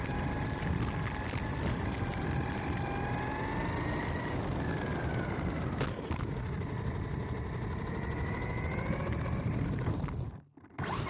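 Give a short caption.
Onboard sound of a Traxxas Slash 4WD 1/10-scale electric RC truck at speed: the motor and drivetrain whine rising and falling in pitch with the throttle over a heavy rumble of tyres and vibration from rough pavement.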